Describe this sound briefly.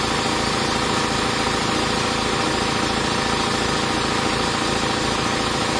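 Belt-driven air compressor running steadily: a Harbor Freight 3 hp twin-cylinder pump on a Sears Craftsman tank, turning about 840 RPM on a 3.5-inch motor pulley, a little under its intended speed.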